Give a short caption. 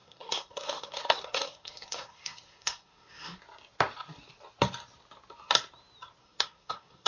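A hand screwdriver turning screws out of a plastic antenna base. Irregular scratching of the bit in the screw heads, mixed with sharp clicks and knocks as the housing and its cables are handled.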